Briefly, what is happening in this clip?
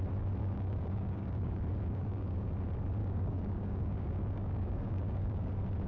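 Multirotor drone's electric motors and propellers running steadily while it hovers, heard loud and close from the camera mounted on it: a constant low hum over a dense rush of noise.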